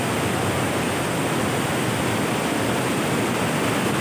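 Steady rush of a swollen, muddy river pouring over rocky rapids and falls in spate after heavy rain.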